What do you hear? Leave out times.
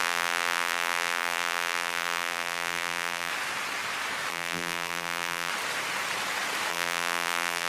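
Large arena audience applauding, a dense steady clapping that holds at the same level throughout.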